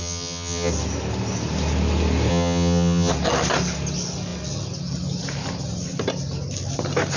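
Dry bamboo leaves and potting mix rustling and crunching as they are handled, in two short bursts about three and a half seconds in and again near the end, over a low steady hum.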